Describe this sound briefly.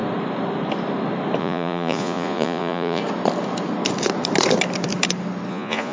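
Handling noise from a phone being picked up.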